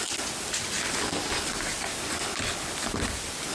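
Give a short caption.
Hands tucking moss in among dry twigs around floral foam: soft, scattered rustling and crackling.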